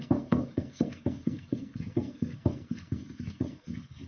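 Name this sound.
rolling pin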